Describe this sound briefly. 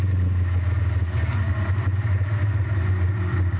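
Triumph Spitfire race car's four-cylinder engine running at racing speed, heard from inside the open cockpit over a heavy, steady low rumble of wind. The engine note climbs and drops several times with throttle and gear changes.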